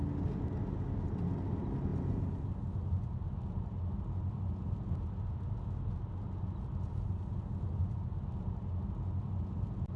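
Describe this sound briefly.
A car driving, heard from inside the cabin.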